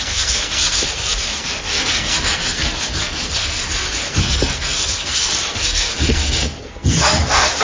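Hand sanding block with dry sandpaper scrubbing across 2K filler primer on a car body panel, in quick, steady back-and-forth strokes. This is the filler being sanded flat to level out low spots before painting. The strokes pause briefly near the end.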